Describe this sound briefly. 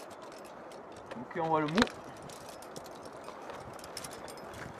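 Metal climbing gear on a harness rack, carabiners and quickdraws, clinking in short scattered rattles as a climber moves up rock, over steady background noise.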